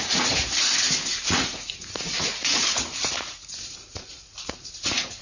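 Cardboard box being handled and its packing tape pulled off: irregular scraping and rustling scrapes.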